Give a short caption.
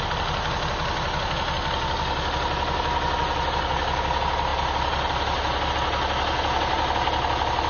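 Cummins ISM diesel engine of a tandem dump truck running steadily.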